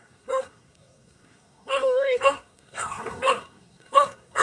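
Dogs barking at approaching strangers: a loose series of short barks, with a pause of about a second and a half after the first two.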